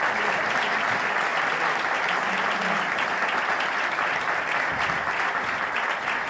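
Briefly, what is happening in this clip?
An audience of seated people applauding.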